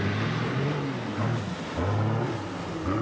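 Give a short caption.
Off-road 4x4 engine revving hard in repeated surges, its pitch swinging up and down as it works under load.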